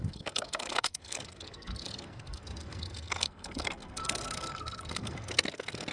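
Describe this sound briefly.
Scattered metallic clinks, clicks and rattles of a wrench, bolts and steel fence rails as the rails are being unbolted from a cast-iron contractor table saw.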